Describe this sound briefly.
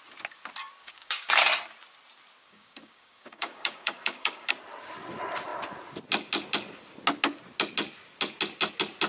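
Hand tools working wooden wall-cladding boards.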